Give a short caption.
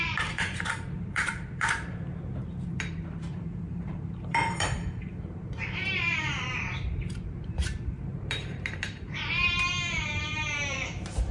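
A spoon clicks and scrapes against a metal can and a small bowl while wet cat food is scooped out, in many short taps.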